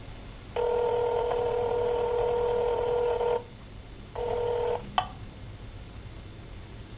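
Telephone line tone heard over the phone's speaker: one steady tone lasting about three seconds, a short gap, a brief second tone, then a click.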